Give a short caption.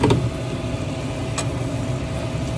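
A steady mechanical hum, a motor or fan running with a low drone and a fainter higher tone.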